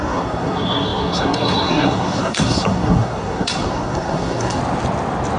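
Wood campfire catching, giving a few sharp cracks and pops, the two loudest about a second apart midway. Small woodland birds chirp faintly in the background.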